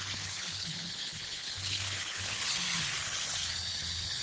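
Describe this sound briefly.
Raptor Variable Gun spraying Raptor tintable bedliner paint on compressed air at about 50 PSI: a steady, loud hiss of air and atomised paint that starts suddenly as the trigger is pulled.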